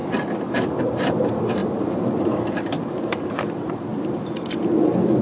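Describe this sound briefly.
Light metallic clicks and clinks, irregular and scattered, as a Phillips screwdriver works the screws out of a small metal door bracket and the bracket is handled, over a steady low background hum.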